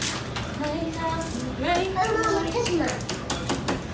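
Foil drink pouches and their plastic straws crinkling and clicking as they are handled and opened, under faint children's voices.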